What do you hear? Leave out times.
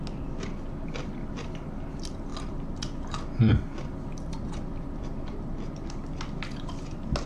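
A man biting into and chewing a Van Holten's Tapatio spicy dill pickle.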